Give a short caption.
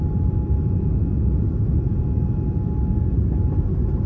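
Steady low rumble of engine and airflow noise inside the cabin of a Boeing 787-9 airliner.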